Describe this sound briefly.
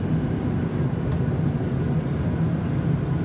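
Steady low hum inside the cabin of a parked Boeing 737-800, the aircraft's ventilation running, with a few faint clicks.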